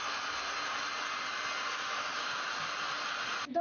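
Handheld hair dryer blowing steadily, switched off suddenly near the end.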